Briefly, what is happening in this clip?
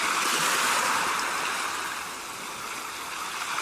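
Sea waves washing onto a sandy beach.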